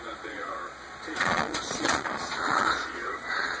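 College football TV broadcast playing in a small room, with a commentator's voice heard faintly through the TV speaker. Two short sharp clicks come about a second and a half and two seconds in.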